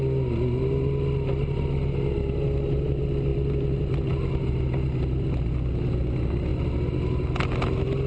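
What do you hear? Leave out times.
V12 motorcycle engine heard from on board while riding at low revs, running steadily.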